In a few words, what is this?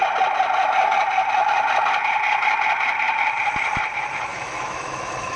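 lathe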